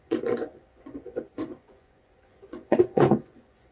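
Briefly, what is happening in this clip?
Clicks and knocks of a mechanical scale's casing being handled and opened.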